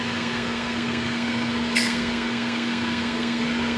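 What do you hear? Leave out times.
Schindler lift.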